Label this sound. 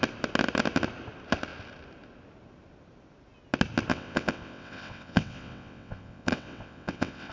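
fireworks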